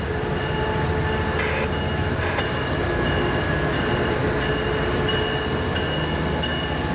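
Tri-Rail diesel locomotive and its bilevel coaches rolling slowly into a station, the engine giving a steady low rumble, with a thin high-pitched tone that comes and goes.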